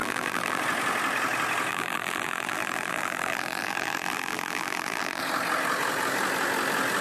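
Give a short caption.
Ford 7.3-litre Powerstroke V8 turbo diesel idling steadily.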